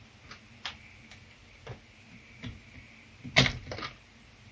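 Small plastic clicks and taps from a Renault key card's plastic shell being prised open and its circuit board handled, about six scattered clicks with the loudest snap about three and a half seconds in.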